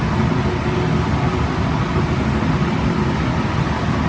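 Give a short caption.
Steady outdoor rushing noise with nothing standing out from it.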